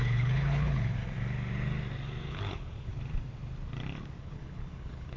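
Turbocharged side-by-side UTV engine running at low revs as it crawls over rock, revving up briefly about half a second in, then easing off and fading to a quieter rumble with a couple of faint knocks.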